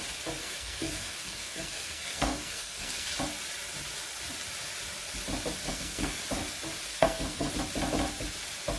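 Turkey mince with spices and tomato puree sizzling as it fries in a pan, stirred and scraped with a wooden spatula. A steady frying hiss, with bursts of scraping strokes near the start and again in the last few seconds.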